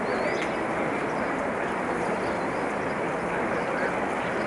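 Steady outdoor background noise with no distinct source, and a brief chirp about half a second in.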